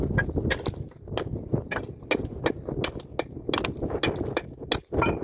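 Loose limestone rocks being shifted and pried at: irregular sharp clicks and knocks of stone striking stone, about two to three a second, over a low rumble.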